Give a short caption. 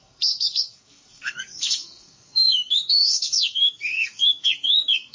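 Oriental magpie-robin singing.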